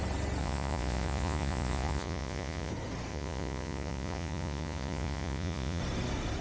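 BMW F750GS parallel-twin engine running under way, heard from the bike with a steady low rumble of engine, wind and road noise. About two seconds in the sound cuts to a slightly quieter stretch of the same ride.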